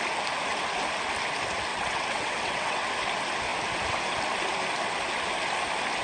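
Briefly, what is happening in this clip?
Steady rushing of a flowing stream, even and unbroken.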